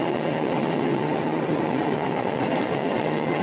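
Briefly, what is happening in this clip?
Onboard running sound of a JR Kyushu 305 series electric train, recorded inside motor car MoHa 305-5, which has Toshiba permanent-magnet synchronous traction motors: steady wheel-on-rail noise with a steady low tone.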